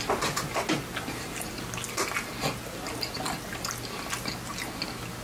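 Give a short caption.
Close-up chewing and biting of fried seafood: soft mouth sounds with scattered crisp crunches.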